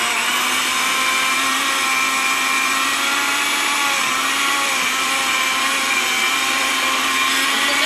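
Countertop blender motor running at speed, crushing frozen banana chunks in milk; a steady hum whose pitch wavers slightly.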